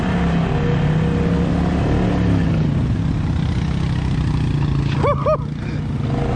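ATV engine running steadily as the quad is ridden along a muddy trail. About five seconds in come two quick squeaky chirps, and the engine sound briefly drops as the throttle eases.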